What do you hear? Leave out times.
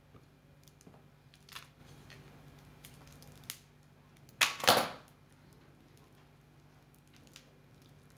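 Plastic lollipop wrapper being cut with scissors and torn open.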